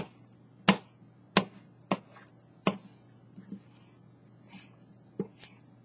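Kitchen knife chopping wheatgrass into short strips on a cutting board: five sharp chops in the first three seconds, then softer, sparser cuts.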